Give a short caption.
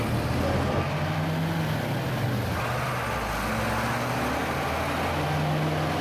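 Engine of an olive-green military van running as it drives past close by, its pitch rising and falling.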